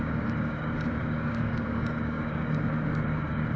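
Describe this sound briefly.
Cessna 152's four-cylinder Lycoming O-235 engine and propeller droning steadily in flight, heard inside the cockpit.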